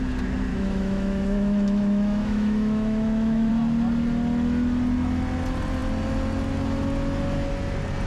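Rally car engine heard from inside the cabin, pulling hard under acceleration, its note climbing slowly and steadily through a gear.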